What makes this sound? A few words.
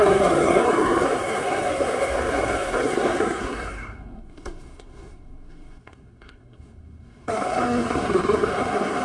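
milling machine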